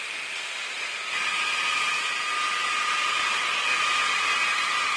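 Large water-cooled circular saw cutting volcanic rock into blocks: a steady hiss of spraying water and grinding, with a steady whine that comes in louder about a second in.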